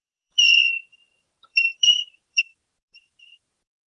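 Chalk squeaking against a chalkboard while writing: a string of short, high-pitched squeals, the longest about half a second in, then several brief ones and a faint one past the three-second mark.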